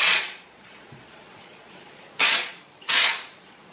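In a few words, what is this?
aerosol spray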